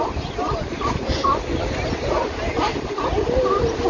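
California sea lions calling in short, repeated barks, with one longer held call near the end, over the low wash of surf on the rocks.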